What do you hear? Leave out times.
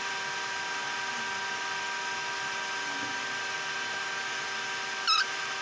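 Steady electrical hum made of several fixed tones.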